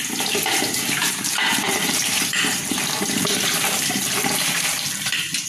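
Tap water running into a perforated aluminium colander of lemons over a stainless steel sink, with hands rubbing and turning the lemons as they are washed.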